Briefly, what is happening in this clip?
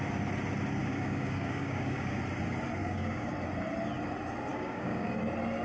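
Preet 987 combine harvester's diesel engine and threshing gear running steadily under load as it harvests rice. There is a continuous drone.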